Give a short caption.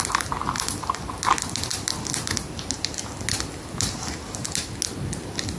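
Wood campfire crackling faintly, with irregular sharp pops from the burning logs.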